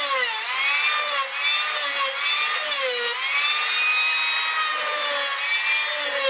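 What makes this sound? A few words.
electric planer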